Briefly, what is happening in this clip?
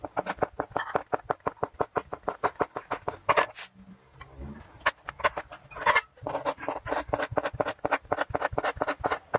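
Cleaver chopping folded egg-noodle dough on a wooden cutting board.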